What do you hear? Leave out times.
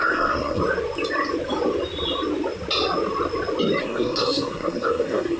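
Metal spoon scraping and clinking against a stainless steel pan while thick kulfi mixture is spooned out of it, with three sharp clinks.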